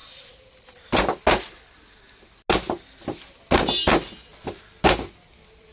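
Hands slapping and clapping a stack of freshly cooked Kerala parottas, a string of sharp slaps often in quick pairs, beating the flatbreads to fluff them and open up their flaky layers.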